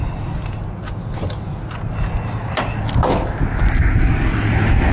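A car door being opened as someone climbs out of a parked vehicle: rumbling handling noise on a phone's microphone, with a few sharp clicks and two louder clacks about three seconds in.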